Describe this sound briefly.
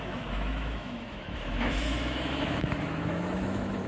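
A loader's diesel engine working under load as it scoops avalanche snow, its pitch rising and falling as it revs.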